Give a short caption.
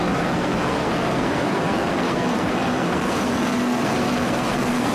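Textile spinning-mill machinery running: a loud, steady mechanical drone with a constant low hum.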